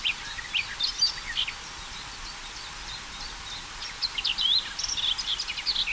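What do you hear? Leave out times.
Garden warbler singing.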